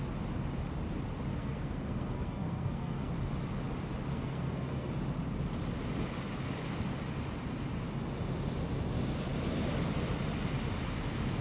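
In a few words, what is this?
ship engine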